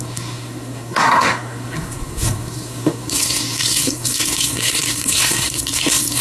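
One sharp knock about a second in. Then a wooden spoon stirs and mixes oily bibimbap rice and tuna in a large stainless steel bowl: a steady wet, crackly scraping from about halfway through.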